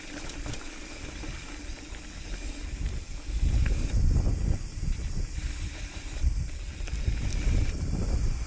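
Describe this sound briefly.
Hardtail mountain bike riding fast down a dirt singletrack: a steady rush of tyre and wind noise, with low rumbling surges and scattered rattles as it runs over rough ground.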